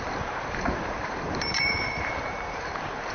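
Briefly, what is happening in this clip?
Steady wind and rolling noise of a bicycle being ridden.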